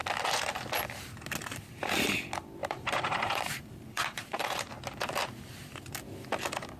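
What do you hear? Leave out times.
Small metal washers clicking against each other and plastic bags crinkling as they are handled, in short scattered clicks and rustles.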